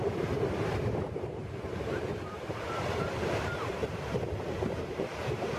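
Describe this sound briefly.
Steady rush of the Chorrillo del Salto waterfall, mixed with wind buffeting the microphone.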